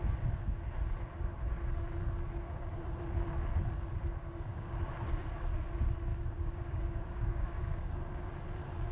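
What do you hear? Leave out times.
Wind buffeting the microphone and road rumble from a moving bicycle, with a steady whine held at one pitch underneath.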